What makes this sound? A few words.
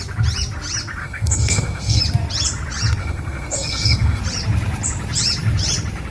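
bird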